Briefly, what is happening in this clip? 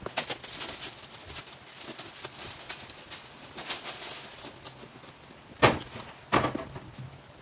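Heavy rain pattering.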